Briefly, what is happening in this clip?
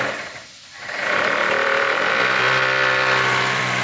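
Electric hammer drill boring into a masonry wall. There is a short burst.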